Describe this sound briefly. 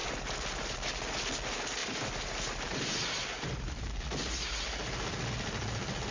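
Rapid AR-15 rifle fire in 5.56, the shots running together into one continuous, loud, distorted roar.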